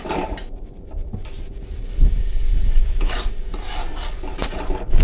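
Metal spatula scraping and stirring thick onion paste against the inside of a metal kadai, a rasping scrape. A low rumble from handling sets in about two seconds in, and there is a loud low thump near the end.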